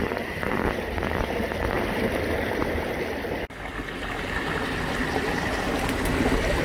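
Water from a pond's spillway running and splashing over stones in a small stream, a steady rush with a brief break near the middle.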